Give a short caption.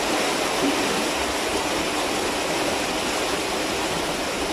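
A river flowing: a steady, unchanging rush of water.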